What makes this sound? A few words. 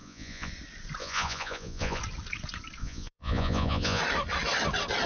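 rooster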